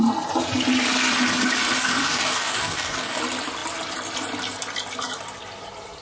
Toilets flush
flush, toilet, restroom, water